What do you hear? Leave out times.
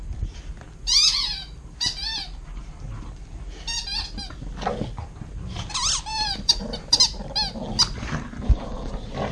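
Plush hedgehog squeaky toy squeaked over and over in quick runs of high, wavering squeaks as an Alaskan malamute and a pit bull tug at it, with the dogs' low play growling between the runs.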